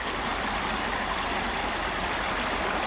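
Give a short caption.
Flies buzzing in short passes, with a few light clicks.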